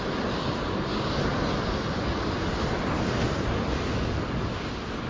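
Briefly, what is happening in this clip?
Steady rush of surf and wind, with wind buffeting the microphone, in rough weather.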